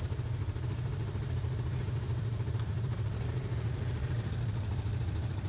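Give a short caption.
Quad bike engine idling steadily, with an even low hum and no revving.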